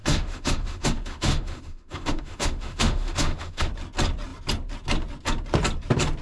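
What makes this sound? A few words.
hand saw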